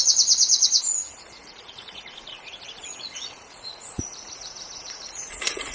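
A songbird sings a loud, rapid trill of high notes, about ten a second, for roughly the first second, then softer short high phrases. Beneath it runs the steady rush of fast-flowing river water.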